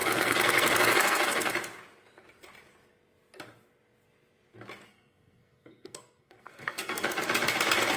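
Black domestic sewing machine stitching in two runs of about two seconds each, with a quieter gap of a few seconds between them broken by a few single clicks.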